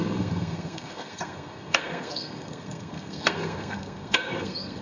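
A metal blade strikes a flat iron dosa griddle three sharp times as a rolled dosa is cut into pieces. Under it runs a steady low hum and faint griddle noise.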